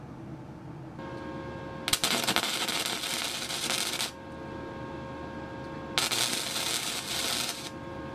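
Wire-feed arc welding of steel: two welds, each a dense crackling sizzle lasting about two seconds, with a pause between them. A steady hum runs underneath from about a second in.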